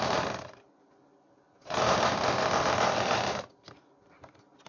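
Sewing machine stitching through fabric in two runs: the first stops under a second in, and the second starts about two seconds in and stops about a second later. A few light clicks of handling follow near the end.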